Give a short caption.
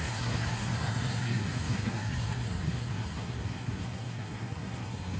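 Freight train of tank wagons and covered wagons rolling past.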